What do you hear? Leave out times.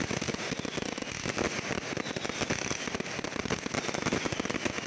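Fireworks display going off in a dense, continuous barrage of crackling and popping bursts. A few whistles fall in pitch through it.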